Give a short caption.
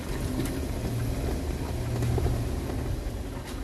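Off-road 4x4 creeping along a rough gravel trail, heard from inside the cabin: a steady low engine and drivetrain rumble with a few scattered knocks and rattles.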